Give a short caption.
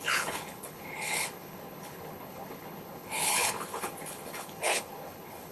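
Close-miked eating of chicken feet rabokki: wet chewing, lip-smacking and short slurps as the spicy chicken feet, rice cakes and noodles are eaten. The mouth sounds come in dense runs of small clicks.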